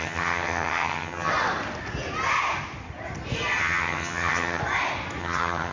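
A group of young boys shouting a cheer in unison, a loud shouted chant about once a second.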